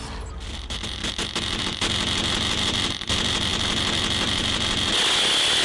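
Top fuel drag motorcycle's nitromethane-burning engine running very loud, then going to full throttle as it launches, louder and sharper from about four and a half seconds in.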